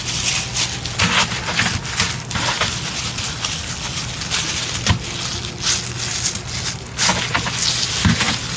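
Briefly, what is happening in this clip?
Snow being packed and shaped by hand: irregular crunches and scrapes as snowballs are pressed and stacked together.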